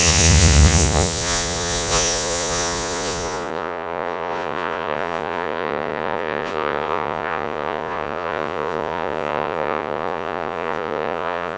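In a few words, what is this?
steam train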